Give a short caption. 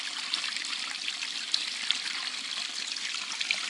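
Small, shallow woodland stream trickling steadily over stones and roots, with faint scattered splashes.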